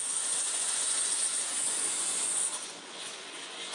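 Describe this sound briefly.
Multiplaz 3500 steam-plasma welding torch hissing, a high steady rush from the plasma jet as its arc is struck 2–3 cm from the plate.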